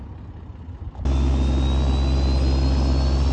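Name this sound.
jet engine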